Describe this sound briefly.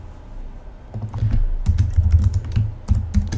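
Typing on a computer keyboard.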